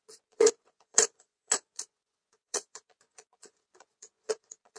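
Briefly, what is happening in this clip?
Handling noise from an old metal-cased stereo cassette player being lifted and turned over: scattered short clicks and knocks, with a few longer scraping, rattling clusters in between.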